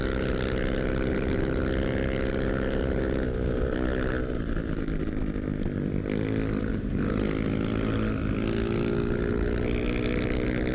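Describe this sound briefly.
Motorcycle engine running at road speed, its revs dropping and picking up again several times as the throttle is eased and reopened.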